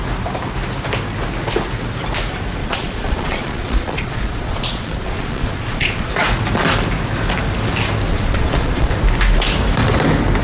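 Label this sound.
footsteps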